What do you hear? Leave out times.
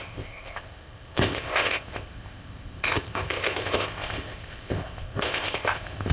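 Repeated chopping strikes of a long-handled harvesting chisel (dodos) hacking into oil palm fronds, with the rustle and crackle of the fronds, coming in about half a dozen bursts of several blows separated by short pauses.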